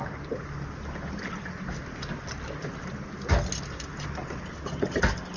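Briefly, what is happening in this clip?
Boat motor running with a steady low hum while trolling.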